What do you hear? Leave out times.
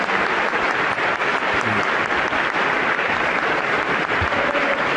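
Long, steady applause from a large audience.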